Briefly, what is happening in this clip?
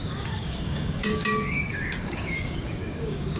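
Metal cookware and utensils clinking and knocking.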